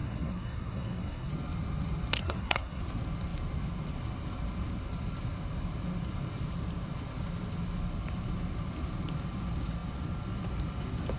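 Steady low rumble inside the cabin of a Boeing 777-200ER taxiing: engines at low power and wheels rolling on the taxiway. Two short clicks come about two and a half seconds in.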